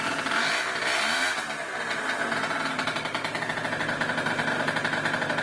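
Gilera DNA 50cc two-stroke single-cylinder scooter engine running just after a warm start, on a newly fitted 80 main jet. The revs rise and fall briefly about a second or two in, then settle into a steady tickover of about a thousand rpm.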